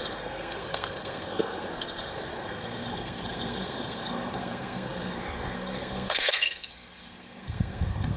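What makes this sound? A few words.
air rifle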